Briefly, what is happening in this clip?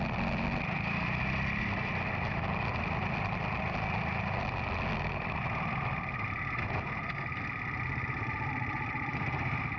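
Quarter midget race car's single-cylinder Briggs & Stratton Animal engine running at slow pace, heard from on board the car, with other quarter midget engines nearby.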